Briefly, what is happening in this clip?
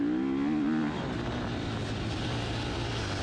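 Motocross motorcycle engines running loud and steady.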